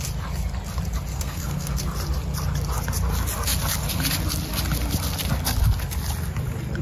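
Horse's hoofbeats on sand arena footing as it comes toward the microphone, heard as many soft clicks over a steady low rumble. One louder thump comes about six seconds in.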